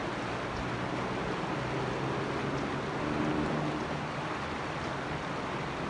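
Steady rush of flowing creek water, with a faint low hum that swells slightly near the middle.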